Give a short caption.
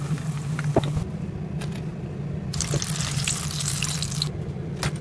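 Chilli bajji (batter-coated banana peppers) frying in hot oil: a faint fizzing sizzle that comes in two stretches, with a few sharp clicks in the later part.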